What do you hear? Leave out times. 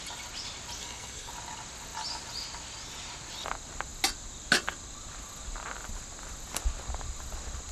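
Outdoor ambience of insects chirring steadily, with irregular crunching and rustling noises, like movement on dry ground or gear being handled.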